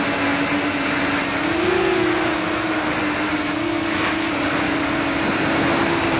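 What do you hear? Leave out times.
Hubsan H501SS quadcopter's brushless motors and propellers whining in flight on a 3S 11.1 V battery, heard from the onboard camera.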